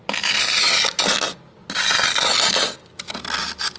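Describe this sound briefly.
A white plastic scraper scraping thick, packed freezer frost.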